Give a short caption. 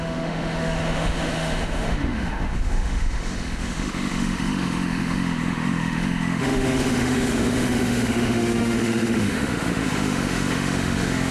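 BMW S 1000 RR's inline-four engine revving under way.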